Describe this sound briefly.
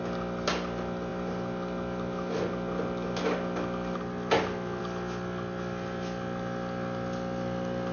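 Breville espresso machine's newly replaced vibratory pump humming steadily while extracting a shot at full pressure, with a few faint ticks.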